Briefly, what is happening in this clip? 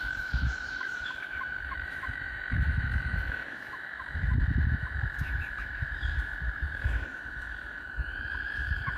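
Male toads trilling in a breeding chorus.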